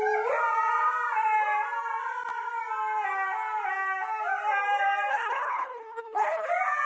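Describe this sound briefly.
A short dog bark.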